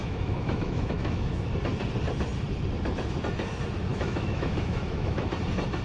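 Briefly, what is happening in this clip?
Pakistan Railways ZCU30 diesel locomotive hauling a passenger express through the station.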